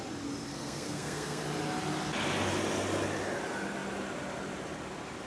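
Road traffic: a motor vehicle's engine drones as it passes, growing loudest about halfway through and then fading away.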